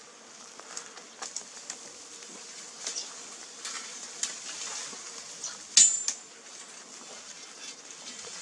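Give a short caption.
Hammer blows on the top of a steel star picket (fence post), driving it into the ground: a few scattered blows.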